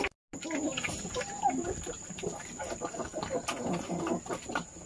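A puppy eating wet rice from a bowl: quiet, irregular lapping, chewing and smacking, with small clicks against the bowl.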